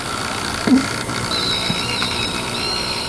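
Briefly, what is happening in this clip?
Handling noise from a handheld camera: a few sharp knocks and bumps as it is swung around.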